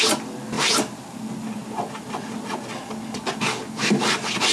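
A handful of short rubbing swishes of cloth brushing against the phone's microphone as it is handled close against a T-shirt.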